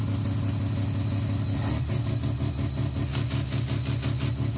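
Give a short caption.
Full-bridgeport 12A rotary engine fed by a Holley 650 carburettor idling with a rapid pulsing beat.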